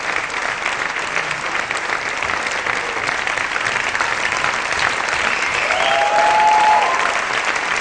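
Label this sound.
audience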